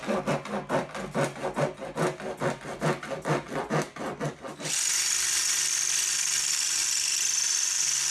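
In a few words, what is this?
hand tool, drill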